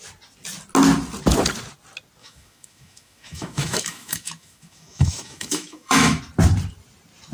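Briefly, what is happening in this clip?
A plastic water bottle thudding down onto a wooden tabletop during bottle-flip attempts. There are several thuds.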